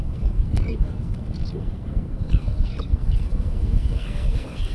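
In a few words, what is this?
wind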